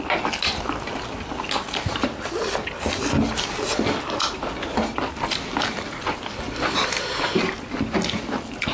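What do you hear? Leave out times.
Close-miked eating of rice and fried chicken: wet chewing and lip smacks, a dense, irregular string of short clicks.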